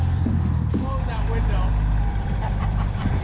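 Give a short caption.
Compact farm tractor's diesel engine running steadily with a deep hum as its front loader lifts a bucket of topsoil.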